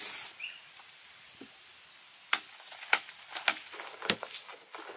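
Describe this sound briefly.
Outdoor ambience: a steady high insect drone with scattered bird chirps.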